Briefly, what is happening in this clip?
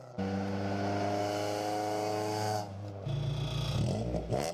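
Honda Civic Si with a swapped B20B four-cylinder and a loud old exhaust, the engine note rising as the car accelerates past. After a short break a steadier pass follows.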